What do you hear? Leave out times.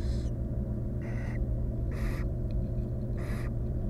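Barn owl nestlings giving their hissing, snore-like begging calls.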